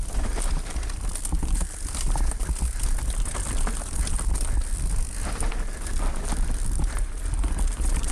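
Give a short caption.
Electric mountain bike ridden down a rough dirt trail: a dense run of clicks and clatter from tyres, chain and frame over rocks and roots. Under it runs a steady low rumble of wind on the microphone and a thin high hiss.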